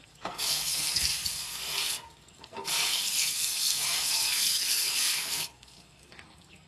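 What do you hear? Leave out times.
Garden hose spray nozzle hissing as water is sprayed over raw nurse shark meat held in a hand and splashing onto a table.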